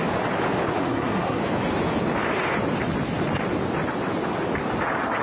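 Strong wind blowing across the microphone over rough open sea, with waves washing around a floating fishing raft. There are two louder rushes, about halfway through and near the end.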